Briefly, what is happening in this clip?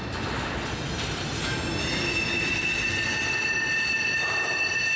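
Train wheels squealing against the rails: several high, thin squeal tones that come and go, over a continuous low rumble of rolling railroad cars.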